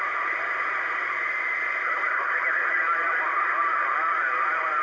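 A transceiver's speaker playing a weak, distant radio signal: wavering, garbled voices buried in static and hiss, too distorted to make out. The sound is narrow and tinny, like radio audio.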